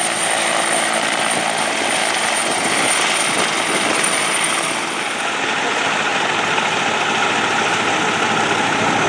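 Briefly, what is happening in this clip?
Fire department helicopter hovering close overhead, with a fire engine's diesel running.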